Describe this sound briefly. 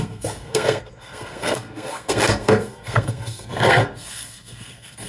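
Cardboard camera box being opened by hand: flaps rubbed and scraped as they are pried loose and folded back.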